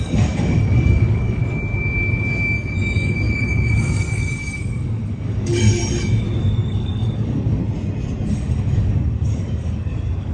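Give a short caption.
Double-stack intermodal freight train's last cars rolling past.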